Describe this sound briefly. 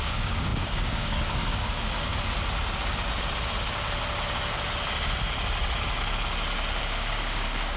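Freightliner M2 106 medium-duty diesel truck idling steadily, with wind buffeting the microphone in irregular gusts.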